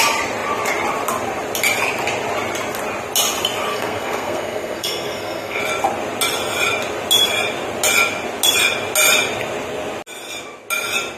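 A spoon clinking and scraping against a mixing bowl as a thick cream mixture is scraped out of it. Short ringing clinks, scattered at first, then coming about twice a second through the second half.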